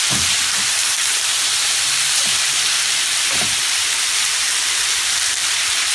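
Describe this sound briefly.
Spelt noodles and vegetables sizzling steadily in oil in a frying pan while being stirred, with a few soft knocks of the spatula against the pan.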